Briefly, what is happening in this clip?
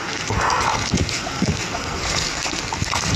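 A hooked channel catfish thrashing and splashing at the water's surface close to the bank, with irregular sloshes and a louder splash late on, while it fights the line.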